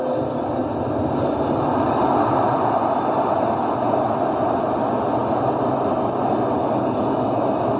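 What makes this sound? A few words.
crowd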